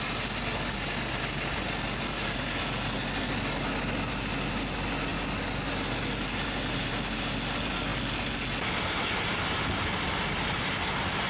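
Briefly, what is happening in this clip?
Hydroseeder's engine and slurry pump running steadily, a loud, even machine noise.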